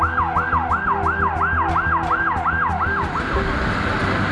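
Ambulance siren in a fast yelp, its pitch sweeping up and down nearly three times a second, which stops about three seconds in; a steady rushing noise carries on after it.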